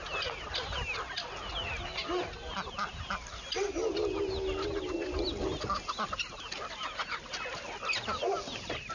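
A large mixed flock of free-range chickens, hens and roosters, clucking and calling all at once, with many short calls overlapping. About three and a half seconds in, one longer held call lasts nearly two seconds.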